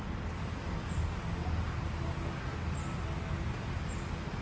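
Low, steady background rumble with a couple of faint high ticks; no bird call is heard.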